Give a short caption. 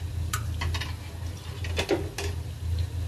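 A steel spoon clinking against metal several times while cooking oil is spooned into an empty kadhai.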